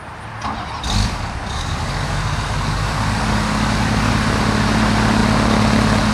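Jabiru engine of a small homebuilt airplane starting up: a couple of sharp catches about half a second in, then the engine running with its propeller turning, growing steadily louder.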